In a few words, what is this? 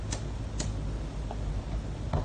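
lighter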